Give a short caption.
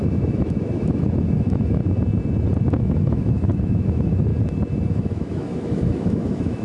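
Steady low rumble of wind and ship machinery, as heard from a vessel's deck at sea, with a faint steady hum over it.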